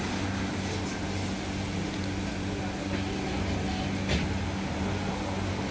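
Steady low mechanical hum, with a single short knock about four seconds in.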